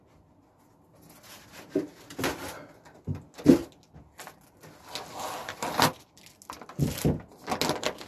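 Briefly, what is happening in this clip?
Irregular knocks and clunks mixed with bursts of rustling, as of objects being handled and moved about.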